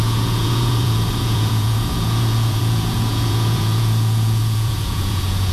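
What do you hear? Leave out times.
Piper Cherokee Six's six-cylinder Lycoming engine and propeller running steadily on short final.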